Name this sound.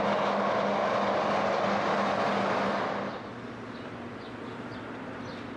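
vehicle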